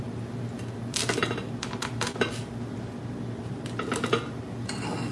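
Light clinks and taps in three short clusters as toothpicked artichoke hearts are worked onto a plastic-wrapped styrofoam cone on a cake plate.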